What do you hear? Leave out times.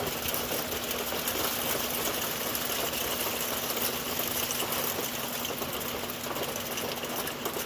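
Rain falling steadily.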